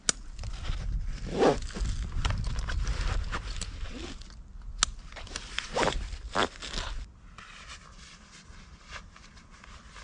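Backpack being closed up by hand: quick zip pulls and two sharp clicks amid rustling and handling of the pack, quieter for the last few seconds.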